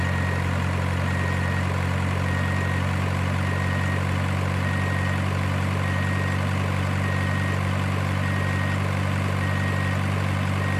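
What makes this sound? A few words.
truck engine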